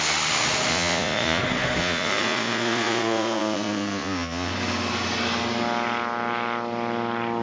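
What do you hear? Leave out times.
Floatplane's propeller engine.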